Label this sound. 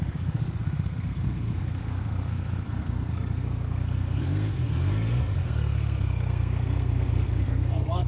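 motorcycle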